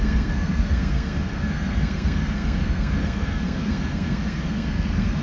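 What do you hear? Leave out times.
Low, steady rumble of a GO Transit commuter train pulling out slowly, heard from inside a passenger coach, with a thin steady whine above it.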